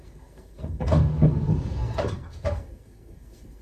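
A wooden chair scraped and knocked as someone sits down at a table: a low scrape with three knocks, loudest about a second in and dying away before the end.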